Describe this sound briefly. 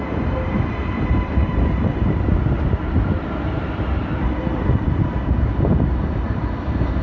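TransPennine Express Class 397 'Nova 2' electric multiple unit running slowly in along the platform: a low rumble of wheels on rail.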